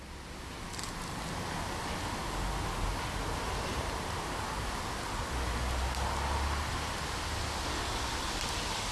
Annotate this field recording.
trigonometrischer punkt am weißen stein, udenbreth, eifel, belgische grenze, 05.07.2008, 17:10, wikipedia: Mit seinen 692 m ü. NN ist der Weiße Stein nicht nur der höchste Berg von Rureifel bzw. Nordeifel und die höchste Erhebung des linksrheinischen Nordrhein-Westfalen, sondern auch die zweithöchste Erhebung in Belgien, obgleich seine höchste Stelle (vermutlich) wenige Meter östlich der B 265 auf deutschem Gebiet liegt. Sie befindet sich an einer nicht genau gekennzeichneten Position innerhalb eines bewaldeten Bereichs, der die hiesig ovalförmige 690-Meter-Höhenlinie übersteigt und etwas nordwestlich von dem an der kleinen Zufahrtstraße rund 60 m west-nordwestlich eines Wasserbehälters bzw. nördlich eines Parkplatzes auf 689,4 m ü. NN befindlichen trigonometrischem Punkt liegt.